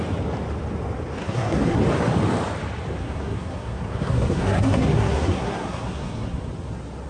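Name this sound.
ocean waves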